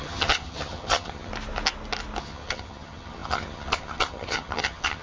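Chopsticks clicking and scraping against a plastic tray of cooked packaged rice as the rice is pushed out into a pot; a quick, irregular run of sharp clicks and taps.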